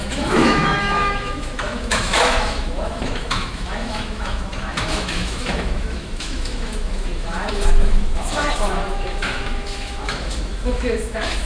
cologne, kalk, robertstrasse, local post office
people standing in a row waiting at local post office in the early afternoon
soundmap nrw social ambiences/ listen to the people - in & outdoor nearfield recordings